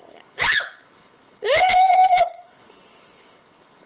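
A girl screaming: a short falling shriek about half a second in, then a longer high-pitched scream that rises and holds for nearly a second, very loud.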